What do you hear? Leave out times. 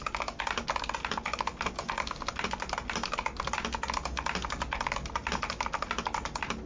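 Dustsilver D66 65% mechanical keyboard with Gateron Brown switches being typed on quickly and without let-up.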